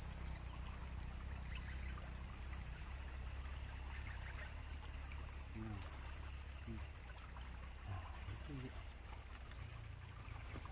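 Steady, unbroken high-pitched drone of a chorus of insects, with a low rumble under it.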